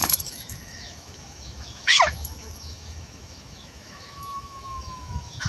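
Dogs play-fighting: a short rasping burst at the start, then a sharp yelp falling steeply in pitch about two seconds in, the loudest sound. A thin, faint whine follows, then another short yelp near the end.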